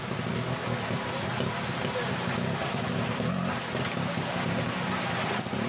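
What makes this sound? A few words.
motorcycle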